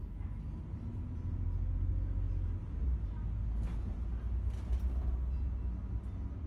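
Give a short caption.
Interior of a Solaris Urbino 15 city bus on the move: a steady low engine and road rumble.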